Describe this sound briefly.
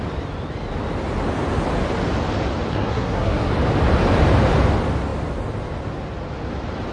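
Sea waves rushing, with wind.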